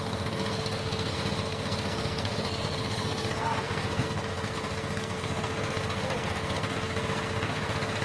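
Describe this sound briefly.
An engine running steadily at an unchanging speed, a constant drone with a steady hum.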